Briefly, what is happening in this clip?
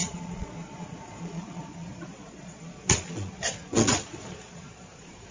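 Hand wire brush scrubbing a freshly MIG-welded stainless steel V-band flange and elbow, cleaning up the weld.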